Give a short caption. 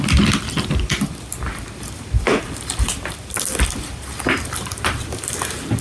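Homemade slime being kneaded and stretched by hand, making faint, irregular sticky clicks and crackles.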